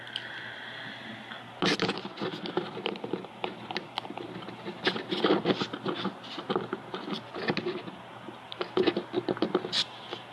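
Irregular small plastic clicks, taps and scrapes as an action figure's small plastic parts are handled and worked free, starting with a sharp click about one and a half seconds in.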